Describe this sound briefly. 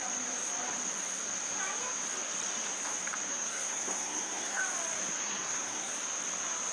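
Steady, unbroken high-pitched insect trill, with faint scattered short chirps and a couple of brief clicks over it.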